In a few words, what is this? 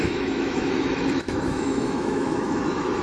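jet engine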